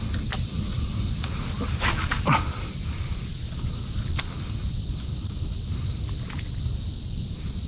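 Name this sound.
animal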